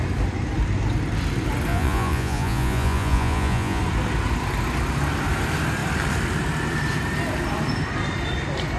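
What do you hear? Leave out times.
A car driving past on a wet street.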